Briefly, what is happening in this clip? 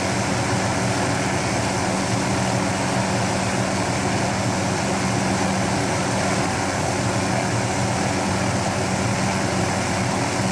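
An MD 500-series light helicopter running on the ground, its turbine engine and spinning main rotor holding a steady pace as it warms up before lifting off. The sound stays even, with no rise or fall.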